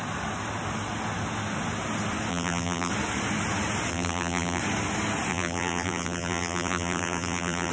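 Assault air bike's fan wheel spinning fast under a hard effort: a steady rushing whoosh of air with a low hum underneath, growing a little louder after a couple of seconds.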